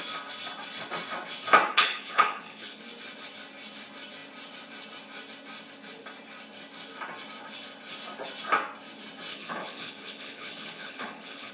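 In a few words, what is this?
welder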